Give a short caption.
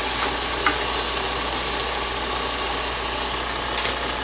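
Flour-coated brinjal (eggplant) pieces frying in hot oil, a steady sizzle. A few sharp clinks of the metal slotted spoon against the pan as the pieces are turned and lifted out.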